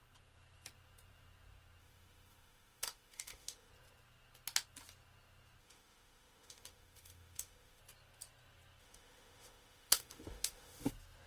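Small craft scissors snipping the edges off a piece of patterned card stock: faint, irregular snips and clicks, a few a little louder than the rest.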